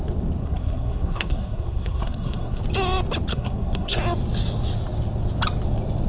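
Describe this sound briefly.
Birds calling at a backyard seed feeder.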